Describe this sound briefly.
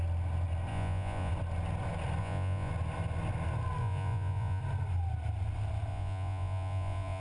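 Twin Mercury 496 Mag V8 engines of a Formula 33 SS powerboat running at speed, a strong steady low drone over the rush of the wake.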